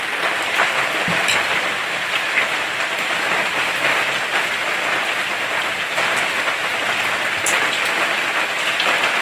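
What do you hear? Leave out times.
A steady hiss of rain, with scattered light ticks.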